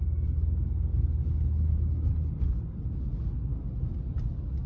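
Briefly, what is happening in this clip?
Car cabin road noise while driving on city streets.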